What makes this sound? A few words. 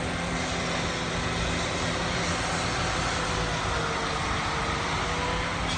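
combine harvester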